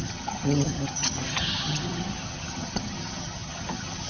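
Steady high-pitched insect drone, with two faint clicks between one and two seconds in.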